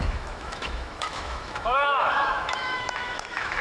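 A badminton doubles rally ends. Rackets strike the shuttlecock with sharp cracks and feet thud on the court. About halfway a short voice calls out, followed by a high squeak, with another sharp crack near the end.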